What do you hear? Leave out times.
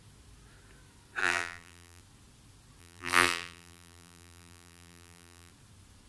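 A man crying: four short, sharp sobbing breaths through the nose and mouth, the first one doubled and the last after a longer pause.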